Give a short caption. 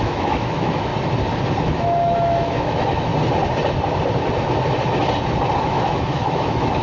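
Express passenger train running at speed, heard from a sleeper-class coach: wheels clattering over rail joints under a steady rush of noise.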